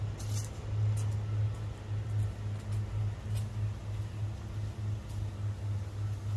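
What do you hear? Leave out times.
Footsteps through grass and fallen leaves on a woodland path.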